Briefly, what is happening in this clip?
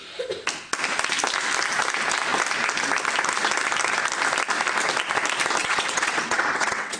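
The last accordion chord dies away.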